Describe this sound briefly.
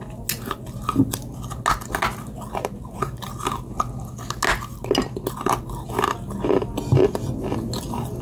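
A person biting and chewing pieces of a baked terracotta clay pot coated in clay paste, with sharp, crisp crunches.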